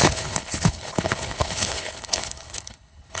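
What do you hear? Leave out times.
Dry leaf litter and twigs rustling and crackling under hand and foot.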